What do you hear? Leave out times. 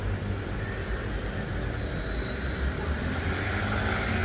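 City street traffic: cars running past in a steady low rumble.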